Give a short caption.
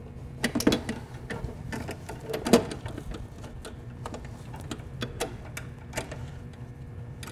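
Irregular clinks and knocks of a metal fuel filter and its mounting bracket being handled and set into place in a car's engine bay.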